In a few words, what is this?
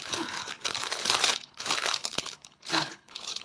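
packaging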